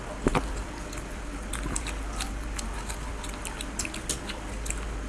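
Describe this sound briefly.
Close-up eating sounds of fuchka (pani puri) and chowmein eaten by hand.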